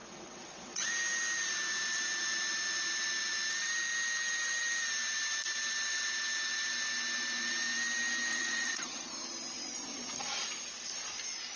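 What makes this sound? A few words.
3D pen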